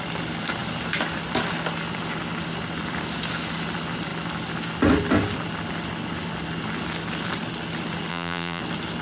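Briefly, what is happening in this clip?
Chicken curry with glass noodles simmering in a stainless steel pot with a steady sizzle. A wooden spoon stirs it.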